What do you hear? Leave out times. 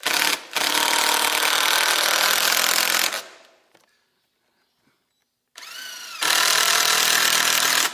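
Cordless drill running into wooden boards in three long runs, each starting with short trigger blips and a rising whine as the motor spins up.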